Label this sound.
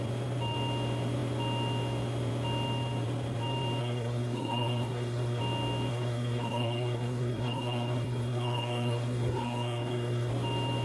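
patient monitor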